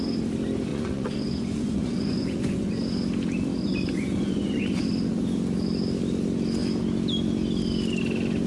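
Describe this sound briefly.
A steady low purring drone throughout.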